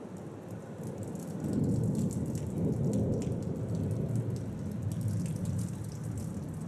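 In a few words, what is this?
thunderstorm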